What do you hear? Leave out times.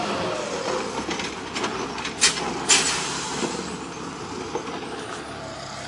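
Concrete mixer truck's diesel engine running steadily under load as it manoeuvres.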